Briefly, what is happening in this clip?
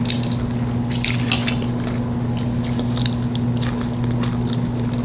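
Close-miked chewing of a mouthful of enchiladas and rice: soft, wet mouth clicks.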